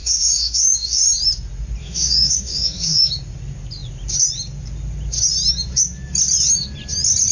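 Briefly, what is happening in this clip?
Many small birds chirping in rapid, short, overlapping calls over a steady high-pitched insect drone.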